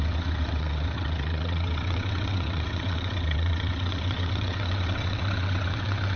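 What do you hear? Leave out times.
1949 Farmall Super A's four-cylinder engine running steadily as the tractor is driven slowly, heard from the driver's seat.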